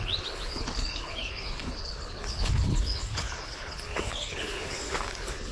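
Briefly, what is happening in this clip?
Footsteps of a person walking uphill on a dirt path, with hard breathing from the tired climber.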